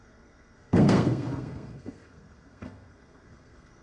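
A door slamming shut once, about a second in, the bang dying away over about a second. A faint knock follows near the end.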